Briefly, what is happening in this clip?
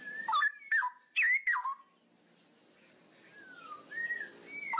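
Straw-headed bulbul (cucak rowo) singing.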